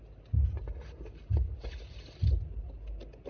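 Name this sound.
eyeshadow scraping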